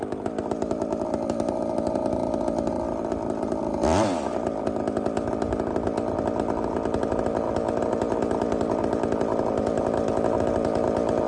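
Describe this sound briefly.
Large two-stroke chainsaw with a long bar boring into a squared timber beam.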